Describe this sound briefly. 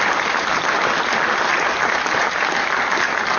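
Audience applauding, breaking out suddenly and holding steady throughout.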